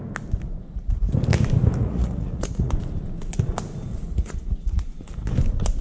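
Footsteps at night: irregular sharp snaps and clicks, about two or three a second, over a low rumble.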